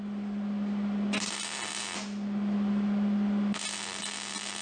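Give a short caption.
MIG welder laying short beads on steel splice plates.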